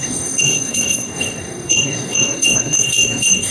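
Small metal bells, such as cattle neck bells, ringing in short, bright, irregular clinks, two or three a second, as calves move their heads while eating.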